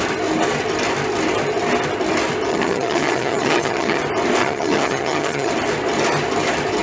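Motor-driven Dadant radial honey extractor spinning loaded frames: a steady motor whir with a regular low pulsing beat. The speed is being raised gradually as the frames unload their honey.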